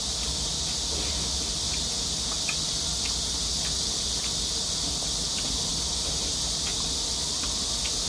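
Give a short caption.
A steady, high, insect-like buzz, with faint clicks and chewing as noodles are eaten with wooden chopsticks from a porcelain plate.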